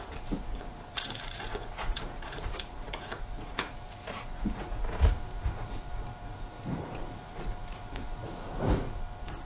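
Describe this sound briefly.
Irregular small clicks and taps of steel tweezers and watch parts against a watch movement and its metal movement holder while a wheel is fitted.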